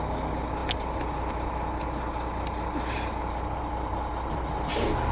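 Coach bus idling with a steady low engine rumble and a couple of light clicks. About four and a half seconds in comes a short sharp hiss of air from the brakes, and then the engine grows louder as the bus pulls away.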